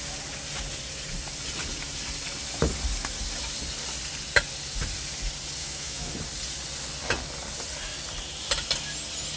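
Food sizzling in a frying pan, a steady hiss, with a few sharp clicks of a cooking utensil against the pan.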